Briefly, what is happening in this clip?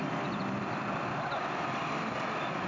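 New Holland 8070 combine harvester's diesel engine running steadily as the machine drives slowly past close by.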